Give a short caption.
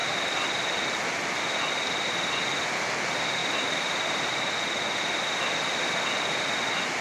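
Heavy rain falling steadily, a constant dense hiss.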